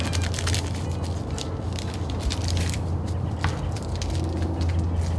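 A steady low hum with scattered small clicks and crackles throughout.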